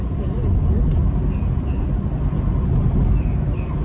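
Steady low rumble of road and engine noise inside the cabin of a moving car.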